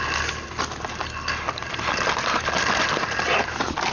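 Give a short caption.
A dog's metal chain leash clinking and rattling on and off, mixed with rustling and knocks from handling.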